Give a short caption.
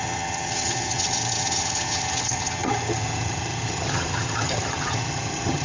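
Egg omelette sizzling faintly in oil on a flat pan while a metal spatula scrapes and cuts through it.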